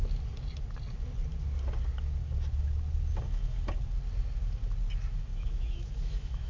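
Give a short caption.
Low, steady rumble of a car's engine and road noise heard from inside the cabin while creeping in stop-and-go traffic, with scattered faint clicks.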